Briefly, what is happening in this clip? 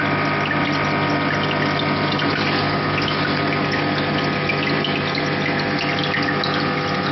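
Reef aquarium's water circulation running: a constant pump hum under steady trickling water with many small drips and splashes.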